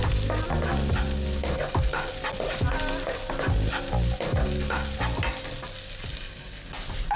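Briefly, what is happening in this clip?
Sausage slices, shallots and bird's-eye chillies sizzling in hot oil and butter in a nonstick wok, stirred with a wooden spatula that clicks and scrapes against the pan again and again.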